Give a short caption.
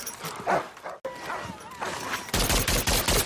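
Film battle soundtrack of gunfire.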